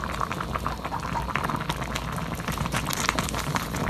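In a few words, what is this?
boiling stew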